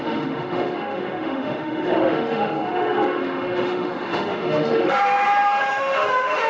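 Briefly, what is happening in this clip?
Church bells rung in changes by a band of ringers, the bells striking one after another in a steady tumbling sequence.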